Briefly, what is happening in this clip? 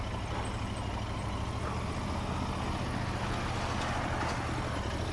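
Royal Enfield Continental GT650's parallel-twin engine running at low revs as the bike creeps along in slow traffic and pulls in to a stop, with a steady low drone.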